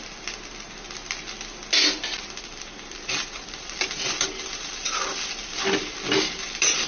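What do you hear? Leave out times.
Fried rice sizzling in a hot metal wok while a slotted metal spoon stirs and scrapes through it. Small scraping clicks run throughout, with a few sharp clacks of the spoon against the pan.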